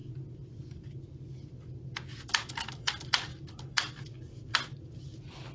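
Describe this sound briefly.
Plastic snap clips of a Lenovo ThinkPad T15's bottom cover clicking loose as a plastic pry tool is worked along the edge.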